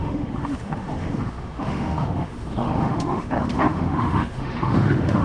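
Several puppies growling while they play-fight, a low rough grumbling that comes and goes in stretches.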